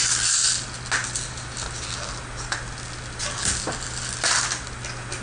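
Fingers rummaging through a small plastic tub of tiny plastic construction-kit parts: a short rattling rustle at first, then scattered light clicks of the parts and tub. A steady low hum runs underneath.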